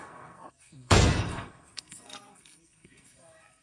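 A tennis ball struck by a racket close to the microphone about a second in: one sharp, loud pop that dies away over about half a second. Faint voices follow.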